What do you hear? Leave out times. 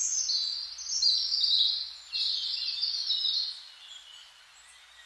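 Small birds chirping and trilling, several high calls overlapping in quick runs.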